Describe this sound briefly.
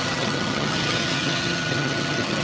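A small engine running steadily with a constant low hum.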